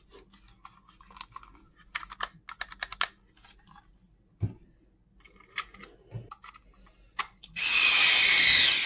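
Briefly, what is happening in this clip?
Small plastic clicks and knocks as a power-tool battery case is handled and its halves fitted together.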